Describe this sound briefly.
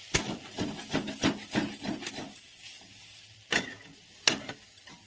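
Sliced potatoes frying in hot oil in a pan, sizzling steadily, while a spatula stirs them and knocks and scrapes against the pan with frequent clicks.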